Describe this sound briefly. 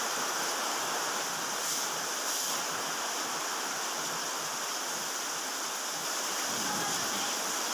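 Heavy rain pouring steadily onto a wet concrete lane and roofs.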